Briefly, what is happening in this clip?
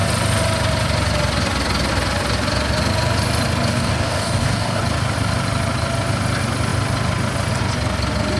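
Ford New Holland 6610's four-cylinder diesel engine running steadily at low speed.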